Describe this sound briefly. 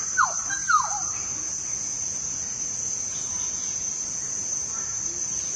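Wild cucak timur songbird singing.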